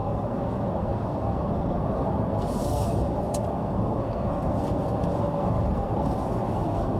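Steady wind and tyre noise inside the cabin of a Mercedes EQC 400 electric SUV cruising at motorway speed with the windows up, with a brief hiss about two and a half seconds in and a sharp click just after.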